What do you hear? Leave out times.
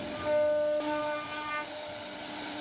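CNC router spindle cutting a carved groove into a wooden door panel.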